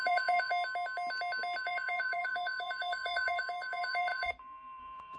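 Midland weather radio going off with a loud, fast pulsing alert beep, about five beeps a second, over NOAA Weather Radio's steady warning alarm tone, signalling a tornado watch. The beeping stops about three-quarters of the way through, and the steady alarm tone carries on more quietly.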